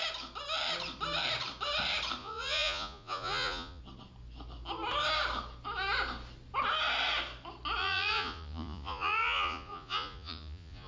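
Newborn baby crying: short repeated wails about twice a second at first, then after a brief pause longer, wavering cries, dying down near the end.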